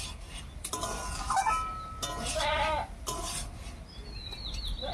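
Goats bleating a few times in the background, short wavering calls, over a metal spatula stirring and knocking in an iron kadai.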